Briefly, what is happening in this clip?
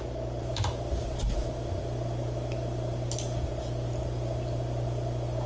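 Typing on a computer keyboard.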